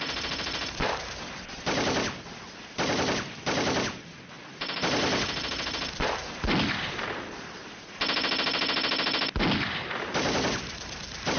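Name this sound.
gunfire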